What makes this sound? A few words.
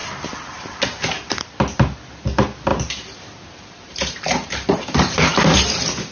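bird bathing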